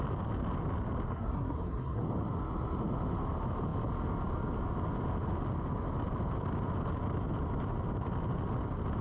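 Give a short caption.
CFMOTO CForce 600 ATV's single-cylinder engine running at a steady cruising speed, with tyres on gravel and wind noise on the microphone.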